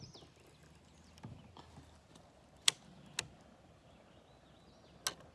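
Three sharp clicks of fishing tackle being handled, two about half a second apart midway and a third about two seconds later, over faint bird chirps.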